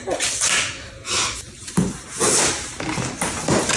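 Cardboard box and packing being handled: short bursts of rustling and scraping, with a few sharp knocks.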